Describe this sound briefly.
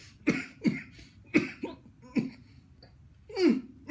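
A man coughing after choking on watermelon.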